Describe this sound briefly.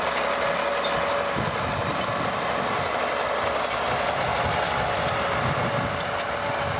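International Harvester BTD20 crawler tractor's diesel engine running steadily as it tows a disc harrow.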